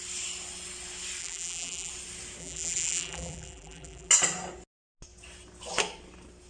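Dosa batter sizzling faintly on a hot nonstick pan while a metal ladle spreads it, followed by a few sharp clicks of the ladle against the pan, the loudest about four seconds in. The sound cuts out completely for a moment just after five seconds.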